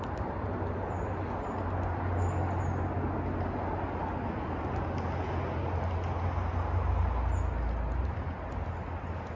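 Short, faint high chirps and whistles of small songbirds, scattered throughout, with a longer high whistle near the end, over a steady low rumble and hiss.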